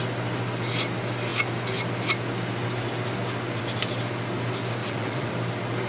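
Fingers rubbing gun oil over the metal of a stripped pistol frame, with a few faint handling clicks, over a steady low hum.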